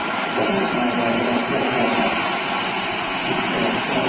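Small gas-turbine engine of a radio-controlled jet helicopter running steadily: an even, loud rushing hiss with a thin high whine.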